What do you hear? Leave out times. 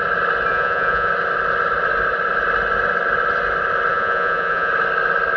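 Hydraulic pump of a 1:15 scale RC Hitachi ZX135US excavator whining steadily while the boom and bucket are worked, its pitch wavering slightly with the load.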